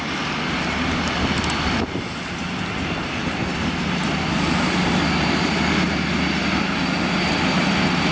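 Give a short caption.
DB class 218 diesel-hydraulic locomotive working hard as it pulls away with a double-deck train.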